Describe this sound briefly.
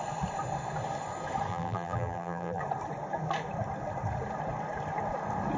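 Underwater sound through a dive camera's housing: a steady hiss and hum of the sea.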